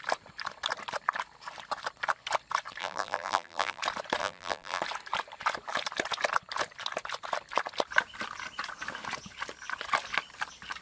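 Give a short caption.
Pig eating wet slop from a wooden trough: rapid, irregular wet smacking, slurping and chomping.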